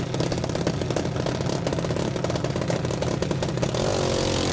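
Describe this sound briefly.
A small dragster's engine idling steadily.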